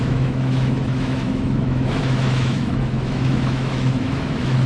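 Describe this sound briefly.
A 2018 Nitro Z20 bass boat's outboard motor runs at a steady drone while the hull pushes through choppy waves.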